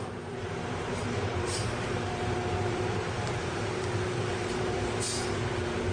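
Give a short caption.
Steady droning hum of an indoor shooting range's ventilation system.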